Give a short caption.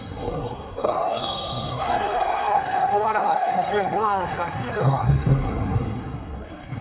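Live court sound of an indoor basketball game: a basketball bouncing on the hardwood floor, with players' voices in the hall and short squeaks now and then.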